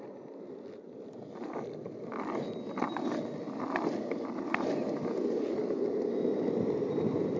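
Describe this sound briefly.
Wooden pintail longboard rolling over pavement.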